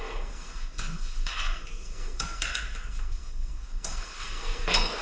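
Scattered light metallic clicks and taps at an irregular pace from hand tools and parts being handled while the cam timing is adjusted on a Rover K-Series engine's vernier cam pulley.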